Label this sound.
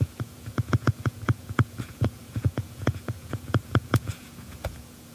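stylus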